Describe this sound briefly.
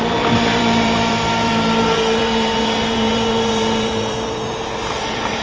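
HK450 electric RC helicopter in flight: the steady high-pitched whine of its brushless motor and gears over the whir of the rotor blades.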